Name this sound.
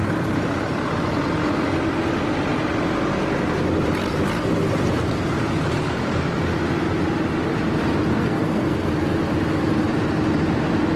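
tractor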